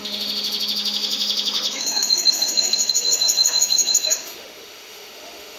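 Domestic canary singing: a rapid high trill starting about half a second in, then a faster run of sharp repeated notes that stops suddenly about four and a half seconds in. A faint low hum sits underneath.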